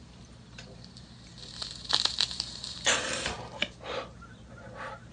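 A hit drawn through a long glass smoking pipe: a faint hiss with fine crackling about one and a half seconds in, a sharp rush of air about a second later, then a few softer breaths as the smoke is let out.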